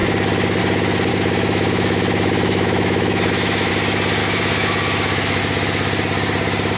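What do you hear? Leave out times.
Band sawmill running steadily while sawing a log into beams: a constant low machine hum.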